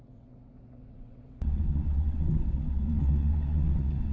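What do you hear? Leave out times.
Mercedes-Maybach G 650 Landaulet's twin-turbo V12 running as the truck drives over a dirt track, with tyre noise.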